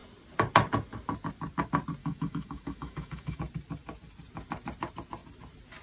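Paintbrush dabbing on a canvas, faint, quick taps at about four or five a second as the bristles stipple leaves, then a brief soft brushing sound near the end.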